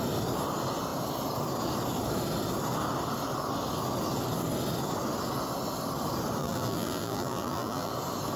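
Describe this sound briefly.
Propane roofing torch burning with a loud, steady roar as it heats the underside of a torch-on cap sheet roll.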